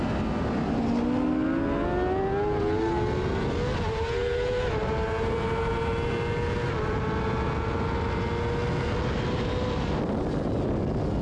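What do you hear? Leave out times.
Honda CBR600 racing motorcycle's inline-four engine at high revs, its pitch rising under acceleration and dropping off under braking and shifts, again and again as it laps the track.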